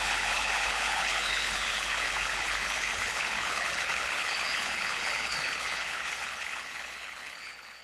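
Live concert audience applauding, with a few whistles over the clapping, fading out over the last couple of seconds.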